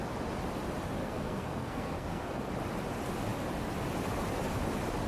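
Ocean surf washing onto a beach: a steady rushing wash of waves that swells a little past the middle.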